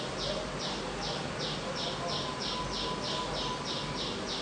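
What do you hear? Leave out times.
Morning outdoor ambience coming through an open window.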